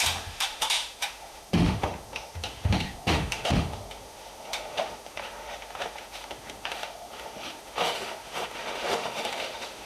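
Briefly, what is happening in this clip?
A staple gun fired repeatedly, stapling kraft-faced insulation batts to the wall studs.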